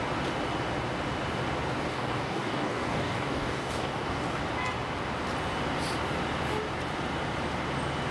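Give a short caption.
Detroit Diesel 6V92TA two-stroke diesel engine of a Novabus Classic city bus running steadily as the bus drives up and past.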